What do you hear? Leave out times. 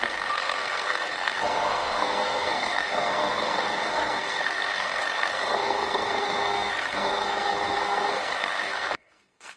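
Milling machine spindle running with an end mill cutting two small steel crank web plates held in a vise: a steady cutting sound with a faint high whine.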